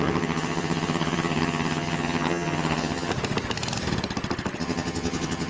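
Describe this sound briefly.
Small air-cooled single-cylinder petrol engine of a long-tail boat motor.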